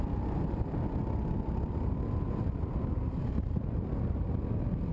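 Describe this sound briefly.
Go-kart heard from on board while lapping: a continuous engine note that rises and falls in pitch as the kart speeds up and slows for corners, over a heavy low rumble.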